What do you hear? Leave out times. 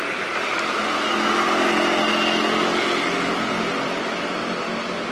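A motor vehicle passing.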